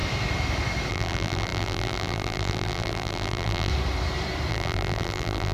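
Airbus A319 airliner's jet engines running at low power as it taxis: a steady whine over a low rumble that swells and fades.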